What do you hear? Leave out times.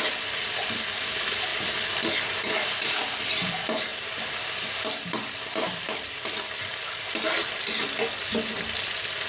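Chopped vegetables sizzling steadily in hot oil in a wok, with a metal spatula scraping and clinking against the pan as it stirs.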